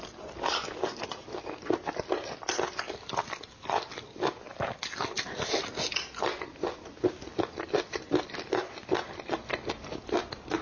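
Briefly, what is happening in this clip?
A person chewing and biting mouthfuls of spicy braised food.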